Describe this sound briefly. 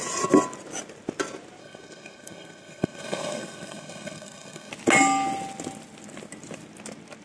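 Metal kadai and spatula clinking and scraping as a thick curry is tipped out into a steel bowl. The knocks come in short clusters.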